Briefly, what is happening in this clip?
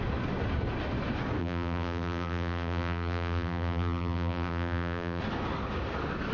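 Freight train's tank cars rolling past, a steady rumble of steel wheels on the rails with some clicking as the wheels pass over the track.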